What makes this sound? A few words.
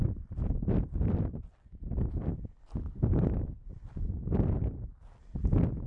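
footsteps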